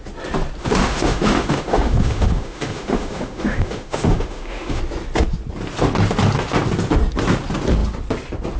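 Boxing gloves landing punches in a fast, irregular series of slaps and thuds, with feet moving on the floor.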